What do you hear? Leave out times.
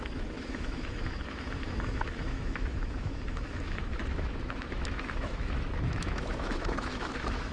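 Mountain bike rolling fast over a loose gravel track, with steady wind rumble on the handlebar camera's microphone and a constant crunch and rattle of tyres and bike.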